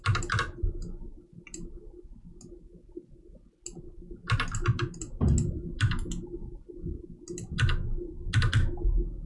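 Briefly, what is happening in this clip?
Computer mouse and keyboard clicks, coming in small clusters of a few at a time with short pauses between, over a faint steady hum.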